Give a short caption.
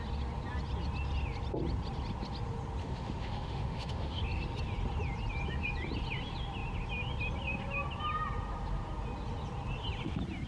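Canada geese calling with low gabbling, amid many short high bird chirps throughout.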